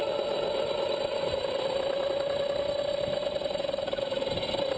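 Go-kart running at speed, heard from an onboard camera: the kart's motor gives a steady high whine over track and wind noise.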